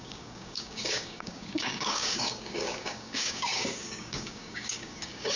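Someone eating Jell-O from a bowl with a metal spoon: short breathy sucking and slurping noises, with a couple of sharp clicks of the spoon against the bowl.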